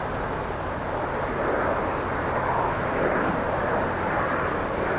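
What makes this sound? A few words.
diesel locomotive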